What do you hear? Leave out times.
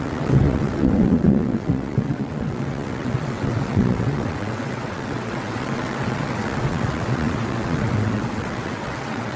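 Heavy tropical rain pouring steadily on leaves and corrugated metal roofing.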